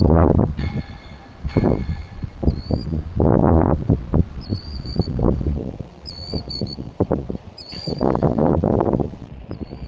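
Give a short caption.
Gusty wind buffeting the microphone in irregular loud rushes.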